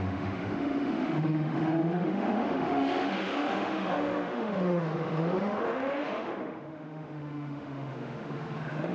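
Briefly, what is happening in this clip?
Engine-swapped first-generation Ford Focus driven hard through tight turns, its engine revving up and falling back again and again while the tyres skid and squeal.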